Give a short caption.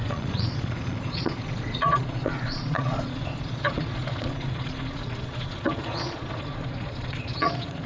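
Cauliflower steaks sizzling in oil and butter in a steel frying pan.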